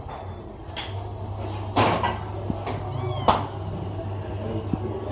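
Kitten giving a short, high-pitched mew about two and a half seconds in, among a few sharp knocks and thumps.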